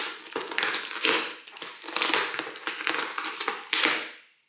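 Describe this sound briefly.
Packing tape being picked at, scratched and peeled off a cardboard shipping box, in irregular scraping and ripping strokes.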